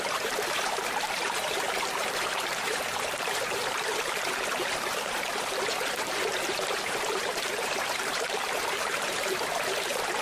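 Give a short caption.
Steady rushing of running water, like a stream, thin with almost no low end and unchanging throughout.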